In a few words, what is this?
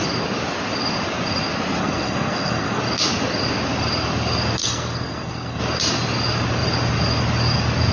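cricket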